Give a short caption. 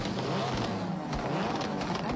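Ford Fiesta rally car's turbocharged four-cylinder revving hard, its pitch rising and falling as the car slides.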